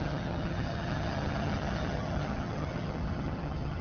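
Diesel-hauled heritage train pulling away from the station: a steady rumble of the locomotive and the rolling carriages.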